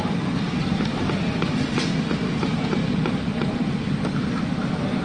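Steady low rumble at a street-side deep-frying stall, with scattered light clicks and crackles as fries are scooped out of hot oil with a wire-mesh strainer against an aluminium pot.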